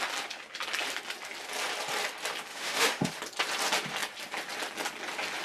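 Packaging crinkling and rustling as layers of wrapping are pulled off an item by hand, in irregular bursts of crackle throughout.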